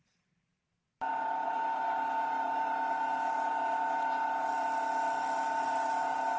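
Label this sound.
power tool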